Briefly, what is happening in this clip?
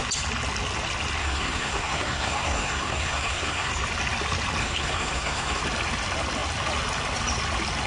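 Water trickling steadily into a muddy rock pool. Short splashes and taps come now and then as macaques dip their hands into the water.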